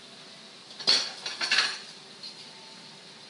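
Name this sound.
dishes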